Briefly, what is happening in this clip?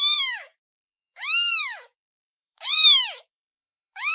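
Domestic kitten meowing over and over.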